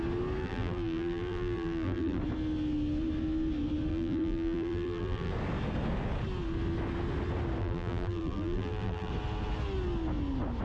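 Kawasaki Ninja 300's parallel-twin engine under way, rising in pitch at first and then holding steady, breaking off briefly about halfway and coming back, then falling away near the end as the bike slows. Wind rushes over the microphone throughout.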